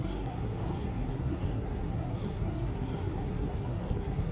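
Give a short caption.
Steady low rumble of engines idling.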